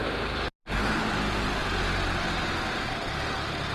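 Diesel engine of an Escorts Hydra mobile crane running steadily with a low hum. A short gap of total silence cuts into it under a second in.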